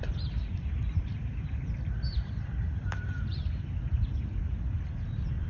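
Outdoor ambience: a few short, high chirps falling in pitch, typical of small birds, over a steady low rumble, with one sharp click about two and a half seconds in.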